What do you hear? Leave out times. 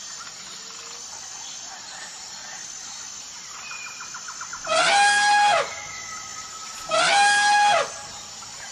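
Elephant trumpeting.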